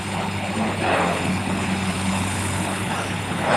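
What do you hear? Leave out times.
Diesel engines of demolition excavators running with a steady low hum.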